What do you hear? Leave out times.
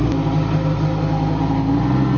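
Lamborghini Huracán Performante's V10 engine running at low revs as the car pulls away slowly: a steady, deep engine note with a few small rises in pitch.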